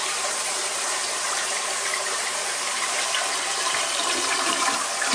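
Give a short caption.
Toilet flushing.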